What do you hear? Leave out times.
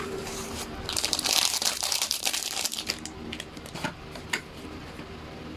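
Plastic and foil food packets of a self-heating rice kit being crinkled and torn open by hand.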